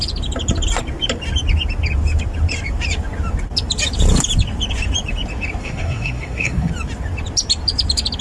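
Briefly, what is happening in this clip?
Zebra finches chirping and calling in quick runs of short high notes, with a few falling calls, over a low steady background hum.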